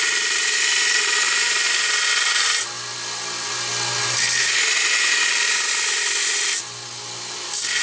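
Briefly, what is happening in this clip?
Small bench belt sander running, with a steel blade blank pressed to its belt: a loud, bright grinding hiss while the high-carbon steel is in contact, broken by several short pauses where the blade is lifted off and only the motor's hum is left.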